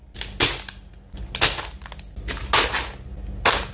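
Sealed plastic bags of building bricks from a Qman kit set down on a hard tabletop one after another, four sharp crinkling slaps about a second apart.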